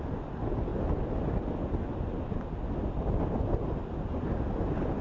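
Wind buffeting the microphone, a loud, uneven low rumble, over the steady rush of surf breaking on the beach.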